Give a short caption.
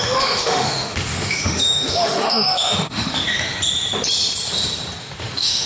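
A basketball bouncing and knocking on a hardwood gym floor during play, with repeated short high squeaks and players' voices calling out, echoing in a large hall.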